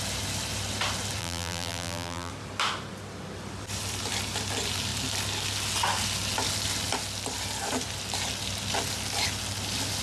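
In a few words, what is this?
frying pan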